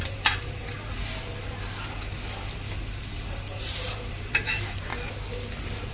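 Egg omelette sizzling steadily in oil in a frying pan, with a slotted spatula scraping and pressing against the pan several times.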